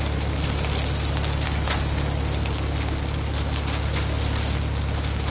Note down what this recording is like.
transportband kompostiermaschine - wärme ca 50 grad lufttemperatur gefühlte 100 prozent, - soundmap nrw, project: social ambiences/ listen to the people - in & outdoor nearfield recordings